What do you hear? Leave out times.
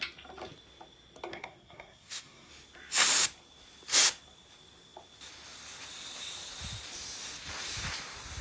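Compressed air escaping from an air compressor's pressure switch fitting, after a few light handling clicks.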